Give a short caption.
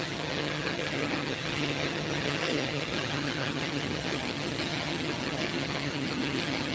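Train running steadily over a river bridge: a continuous loud rumble and rattle of wheels on the rails, unbroken throughout.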